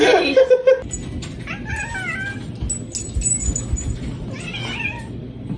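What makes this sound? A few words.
cat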